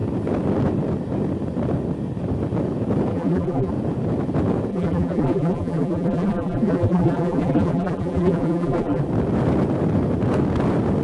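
Steady wind buffeting the microphone on a moving passenger train, over the continuous running noise of the coaches on the track.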